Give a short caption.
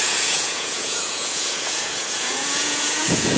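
Paint spray gun hissing steadily as it sprays waterproof heat-insulation coating.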